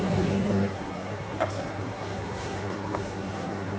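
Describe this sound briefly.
Steady low machine hum, with scattered light clicks and taps of dough handling.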